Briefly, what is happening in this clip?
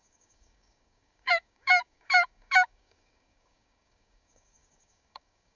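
Turkey call blown by mouth, with the hand cupped to project it.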